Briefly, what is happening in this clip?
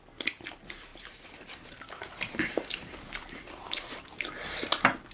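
Close-up eating sounds of two people biting and chewing fried momos and shyabhale.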